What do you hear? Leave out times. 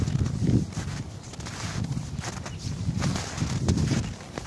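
Footsteps crunching in snow as someone walks, an uneven run of soft thuds with a crisp crunch on top.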